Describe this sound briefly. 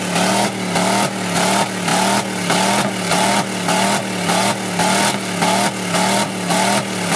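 Chevrolet 350 small-block V8 in a pickup held wide open against its rev limiter.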